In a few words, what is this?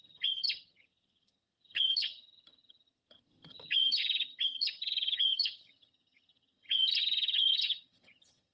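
tailorbird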